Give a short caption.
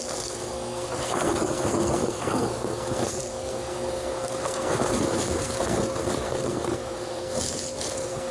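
Vacuum cleaner running with its hose tool sucking up carpet strewn with confetti, sequins and small beads: a steady motor whine with irregular crunching and rattling as the debris rushes up the hose.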